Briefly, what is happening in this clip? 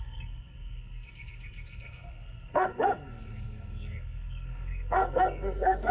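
A dog barking.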